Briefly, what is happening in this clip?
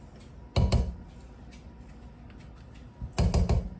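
A utensil knocking and clacking against a cooking pot and a container as butter is scraped into the pot: a few sharp knocks with lighter taps in between.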